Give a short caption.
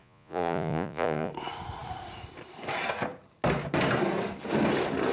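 Steel parts of a 68RFE transmission clunking and scraping as they are handled on a workbench: a clutch drum with the output shaft.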